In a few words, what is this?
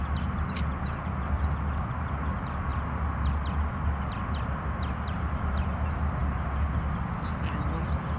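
ambient noise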